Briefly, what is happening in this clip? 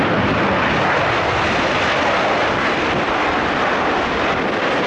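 Jet noise from a Singapore Airlines Airbus A380's four jet engines as the airliner moves along the runway.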